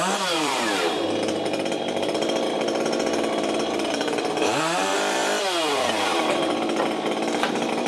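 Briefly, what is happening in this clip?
Stihl chainsaw running continuously at speed while cutting tree limbs.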